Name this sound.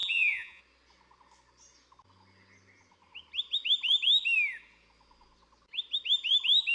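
sibia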